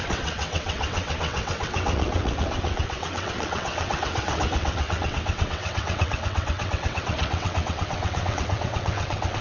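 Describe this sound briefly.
Single-cylinder diesel engine of a công nông three-wheeled farm truck chugging steadily under way, with a fast, even beat of exhaust pulses.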